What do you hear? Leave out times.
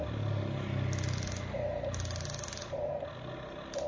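Huina remote-control toy excavator working its boom and arm: small electric motors and gearboxes whirring in spells.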